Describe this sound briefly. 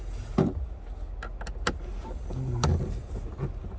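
Scattered clicks and knocks of hands and a tool working at the screws under a car's glove box.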